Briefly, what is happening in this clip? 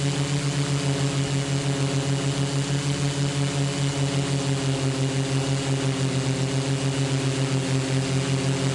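Electric quadcopter's brushless motors and propellers humming steadily as heard from its onboard camera, with a fast, even pulsing beat.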